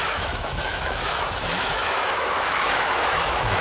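Running noise of a moving passenger train heard from an open coach window: a steady rush and rumble of the wheels on the track. Near the end the sound changes abruptly to a brighter, steady hiss.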